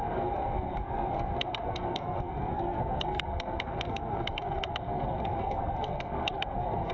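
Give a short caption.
Steady riding noise of a bicycle on the move, picked up by a GoPro camera mounted on the rig: wind and tyre rumble, with many small clicks and rattles running through it.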